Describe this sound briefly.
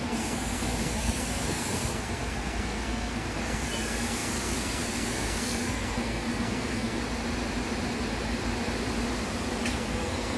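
SEPTA Silverliner IV electric commuter train arriving at the station and rolling past, a steady rumble with a constant low hum.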